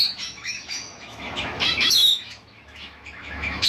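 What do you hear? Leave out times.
Fischer's lovebirds chirping and calling: high-pitched, shrill chirps coming in quick, irregular bursts, several calls overlapping.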